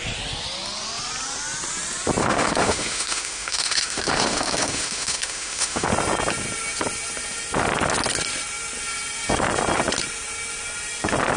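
Metal spoon and fork scraping soft soap residue off the inside of a pot in about eight separate strokes, with light metallic clicks among them.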